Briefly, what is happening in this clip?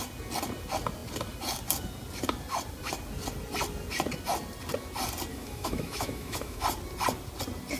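Knife blade shaving thin curls down a wooden stick to make a feather stick.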